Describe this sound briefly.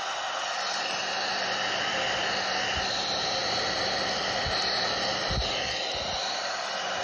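Heat gun running on low, a steady blowing whir, passed over freshly poured epoxy resin to pop the surface bubbles.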